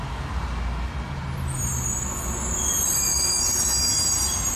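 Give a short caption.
Automated side-loader garbage truck working nearby.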